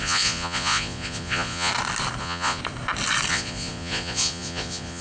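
A printed paper decal sheet rustling and crinkling under hands in short irregular bursts, with a few light taps as a small plastic LEGO car is handled on the table.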